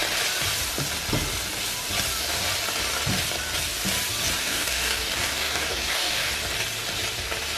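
Onions, carrots and tomato paste sizzling steadily in a hot nonstick pan while a silicone spatula stirs and scrapes them, with a few soft knocks of the spatula against the pan.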